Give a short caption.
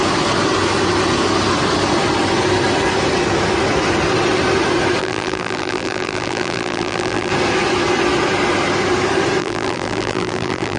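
Roll-to-roll film printing machine running.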